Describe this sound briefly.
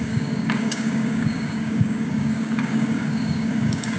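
Steady low hum of running equipment.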